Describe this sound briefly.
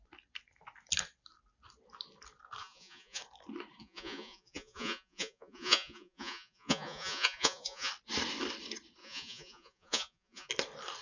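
Close-miked mouth sounds of biting into and chewing macarons: the crisp shells crunching and being chewed, with many short, irregular clicks.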